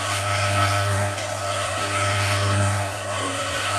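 Wahl Legend electric hair clipper running with a steady low buzz as it is worked over the scalp cutting hair short, the buzz swelling and easing slightly as the blade presses on and lifts.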